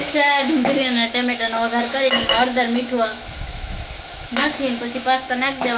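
Chopped tomato, onion and chilli frying in oil in a steel pan, stirred with a metal spoon, with a few knocks of the spoon on the pan. A voice carries on over the sizzling.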